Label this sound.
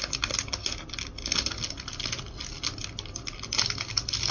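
plastic wrapper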